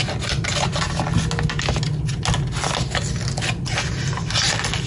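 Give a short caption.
Foil-backed paper butter wrapper being peeled open and flattened by hand.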